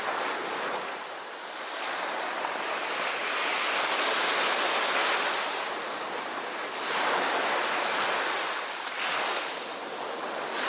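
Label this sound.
waves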